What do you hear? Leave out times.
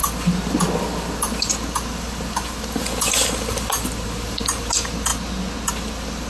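Scattered faint clicks and ticks.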